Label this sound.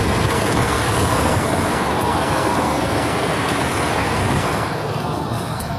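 fire engine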